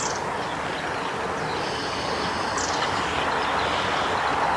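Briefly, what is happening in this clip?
Steady trickle of shallow running water.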